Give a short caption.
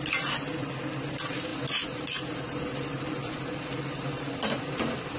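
Squid and vegetables sizzling in a metal pan while being stir-fried, the utensil scraping and clinking against the pan several times.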